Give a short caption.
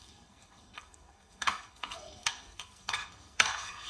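A fork stirring a thick spinach and cream cheese mixture in a bowl: irregular scrapes and sharp clicks of the fork against the bowl, in uneven strokes with short pauses.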